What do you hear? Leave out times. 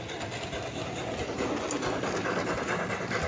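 OO gauge model train running along the track: a steady fine clatter of small wheels on the rails and the running gear.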